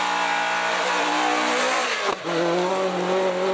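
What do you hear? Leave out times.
Rally car engines at full throttle on a special stage, their pitch climbing through the gears and dropping sharply on lifts and downshifts. The sound breaks off abruptly a few times as one car gives way to the next.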